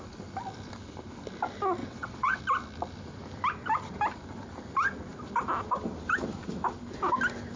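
Young miniature schnauzer puppies squeaking: a string of short, high, upward-sliding squeaks, about two a second, starting a couple of seconds in.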